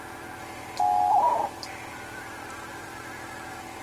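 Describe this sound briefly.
WINMOR digital-mode data exchange heard over a shortwave radio setup.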